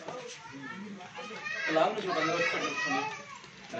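Several people talking at once, indistinct overlapping chatter with some higher voices, loudest around the middle.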